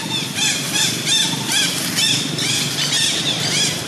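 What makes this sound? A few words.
animal calls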